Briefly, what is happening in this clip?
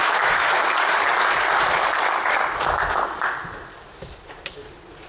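An audience clapping, dense and steady.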